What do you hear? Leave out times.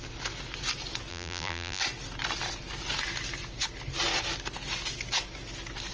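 Grey paper being torn by hand into small scraps: a steady run of short rips.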